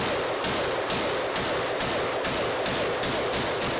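B&T APC308 .308 rifle firing a rapid string of semi-automatic shots with brass-cased ammunition, about three shots a second and quickening near the end, each report's echo running into the next. The rifle cycles round after round on brass.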